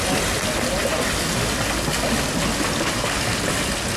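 Swimming-pool water splashing and washing as children move in it, a steady watery hiss with scattered small splashes.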